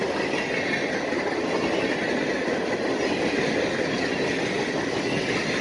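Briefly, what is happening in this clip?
CSX mixed freight train cars rolling past at close range: a loud, steady rumble of steel wheels on the rails.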